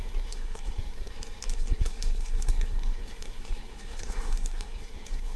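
Typing on a computer keyboard: a quick, irregular run of light key clicks.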